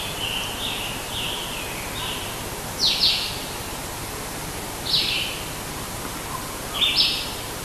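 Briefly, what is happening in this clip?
Wild birds chirping outdoors.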